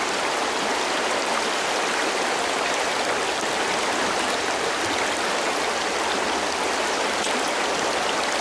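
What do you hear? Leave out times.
Steady rush of a shallow mountain river flowing over its stony bed.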